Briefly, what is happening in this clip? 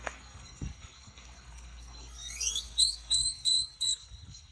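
Male great-tailed grackle singing: a sharp rising whistle.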